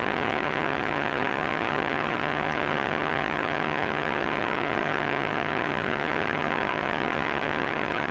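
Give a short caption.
Shallow river water spilling over a low concrete weir and running over rocks: a steady, even rushing without a break.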